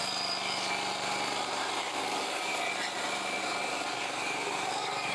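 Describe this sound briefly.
Small Chinese-made petrol engine of a remote-controlled flail mower running steadily.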